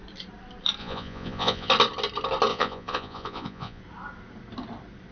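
Aluminium pressure cooker lid being fitted and locked onto the pot: a string of metal clinks, knocks and scrapes, busiest about one and a half to two and a half seconds in, with another knock near the end.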